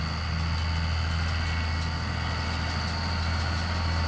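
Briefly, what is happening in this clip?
Case IH 956XL tractor's six-cylinder diesel engine running steadily as it pulls a working Criap Midi-Baler 85 baler-wrapper.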